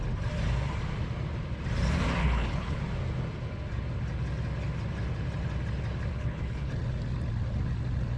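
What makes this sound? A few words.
air compressor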